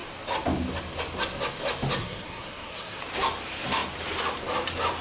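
A stiff oil-paint brush scraping and tapping against a stretched canvas in a quick, irregular series of short strokes, as when evergreen trees are laid in.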